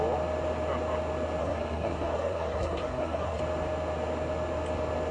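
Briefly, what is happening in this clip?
Steady cabin drone of a 1985 Hobby 600 Fiat Ducato motorhome cruising at about 71 km/h: constant engine and road noise with a steady whine over it, heard from inside the cab.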